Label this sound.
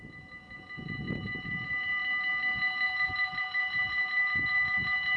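crossing bell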